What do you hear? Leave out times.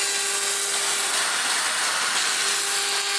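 CNC router's 9 kW HSD spindle running and cutting.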